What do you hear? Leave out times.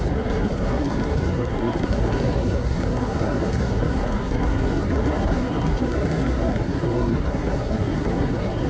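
Steady, loud wind noise buffeting a handlebar-mounted camera's microphone as a road bike descends at speed, with a faint steady whine underneath.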